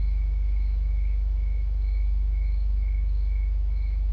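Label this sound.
rumble drone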